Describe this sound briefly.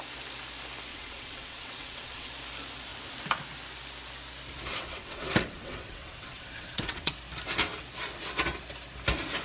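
Potato wedges frying in hot oil in a cast iron skillet: a steady sizzle.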